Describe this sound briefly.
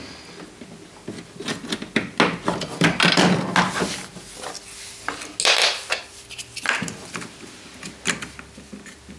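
Hard plastic parts of a Siemens tumble dryer's drain pump assembly and hoses being handled, with irregular clicking, knocking and scraping.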